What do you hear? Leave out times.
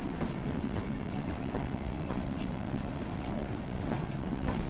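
Freight train tank cars rolling past close by: a steady rumble of steel wheels on rail with repeated clacking over the rail joints.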